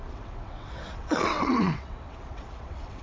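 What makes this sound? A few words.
cough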